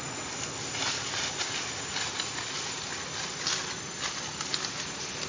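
Steady high-pitched drone of insects in the forest, with faint scattered ticks and rustles.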